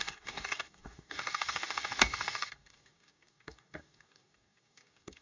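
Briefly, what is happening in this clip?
Airsoft electric support gun, a light-machine-gun replica, firing on full auto.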